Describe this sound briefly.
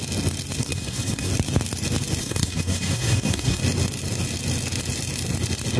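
Electric arc welding on a steel bracket.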